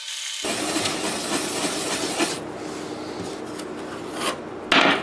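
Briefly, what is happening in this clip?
Steel wool scrubbing a copper-clad circuit board, a steady scratchy hiss of the pad rubbing off leftover toner to bare the etched copper traces.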